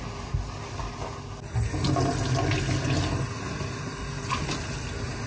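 Water running from a kitchen mixer tap into a steel sink while a hand is rinsed under the stream. The splashing grows louder about one and a half seconds in and cuts off suddenly near the end.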